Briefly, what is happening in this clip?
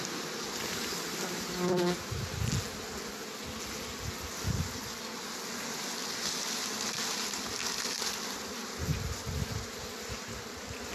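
Honeybees buzzing steadily on the frames of an opened wooden hive, with a few brief knocks and rustles as the cloth cover and box are handled.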